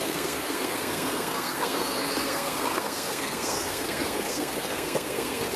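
Steady, loud rush of falling and running water from the waterfall and its stream.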